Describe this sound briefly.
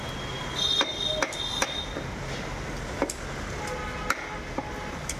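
A long heavy knife chopping through pieces of Atlantic tripletail and striking a wooden chopping block: sharp knocks at an uneven pace, about nine in all, over a steady low background rumble.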